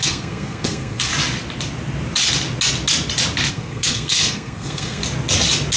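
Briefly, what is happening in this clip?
A dog's claws clicking and scrabbling on a hardwood floor in quick, irregular runs as she pounces and paws at a piece of kibble, with an occasional heavier thump of her paws landing.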